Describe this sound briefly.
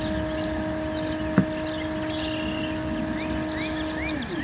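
Astro-Physics Mach2GTO mount's drive motors humming steadily while slewing at 600x go-to speed, smooth and free of the vibration noise that appears at higher slew rates.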